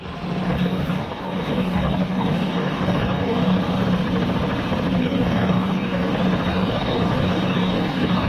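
Cordless drill running steadily with a small steel bolt spinning in its chuck, its head being ground down against a hand-cranked grinding wheel: a steady motor hum under a grinding hiss. A thin high whine joins about six and a half seconds in.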